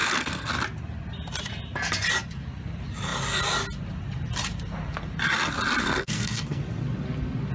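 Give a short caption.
A small steel trowel scraping and smoothing mortar on an autoclaved aerated concrete block, in short irregular strokes, over a steady low hum.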